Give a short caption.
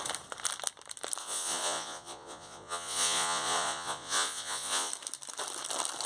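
Plastic packets of dry soup pasta crinkling and rustling as they are handled and moved about among other grocery packaging, in uneven spells with short pauses.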